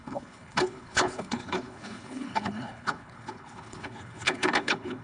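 Light metal clicks, taps and scrapes of a suspension bolt being handled and fed into the rear lateral link's mounting hole, with a quick run of clicks near the end.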